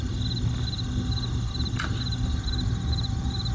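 Cricket chirping steadily, about two short trilled chirps a second, over a low steady hum, with a single sharp click about one and a half seconds in.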